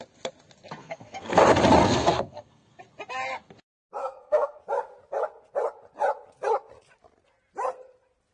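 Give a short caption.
Chickens clucking in quick runs of short calls.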